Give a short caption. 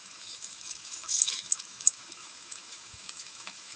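Drumstick-flower pakora batter frying in hot oil in an aluminium kadai.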